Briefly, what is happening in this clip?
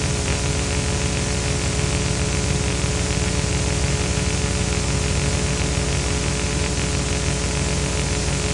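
Steady hiss with a low electrical hum and several faint steady tones underneath, unchanging throughout and with no other sound: the noise floor of a silent film transfer.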